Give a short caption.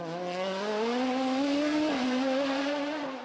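An open-cockpit sports prototype race car's engine revving hard, its pitch climbing and dropping several times as the driver accelerates, shifts and brakes through the slalom turns and cone chicanes.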